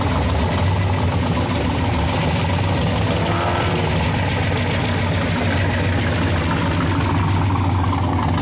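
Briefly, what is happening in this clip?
Twin 6-71 supercharged 355 cubic-inch small-block Chevy V8 in a 1965 Chevrolet C-10 pickup, running at a steady idle.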